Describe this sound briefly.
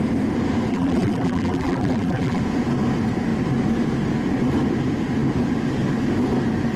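Sendai Subway Tozai Line 2000 series linear-motor train running through the tunnel.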